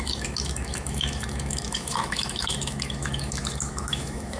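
Liquid poured from a glass jar over ice cubes in a drinking glass: a faint trickling pour with many small scattered clicks.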